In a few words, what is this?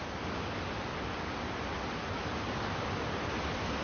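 ocean waves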